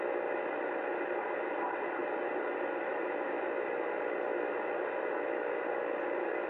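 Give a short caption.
Uniden Bearcat 980 CB radio receiving steady static on AM channel 28, an open channel with no one transmitting. The hiss is even and unbroken throughout.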